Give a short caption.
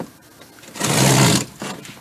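Packing tape being cut and peeled off a cardboard box.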